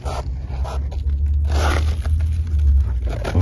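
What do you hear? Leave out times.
Irregular rustling and scraping as cucumber vines and leaves are brushed and handled close to the microphone, over a steady low hum.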